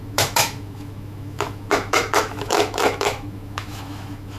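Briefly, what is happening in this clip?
Small plastic toy pieces being handled.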